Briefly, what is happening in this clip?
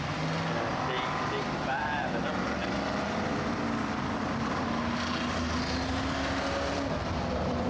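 Ford Crown Victoria race cars' V8 engines running around a dirt oval, loud and steady, their pitch rising and falling as the cars go by.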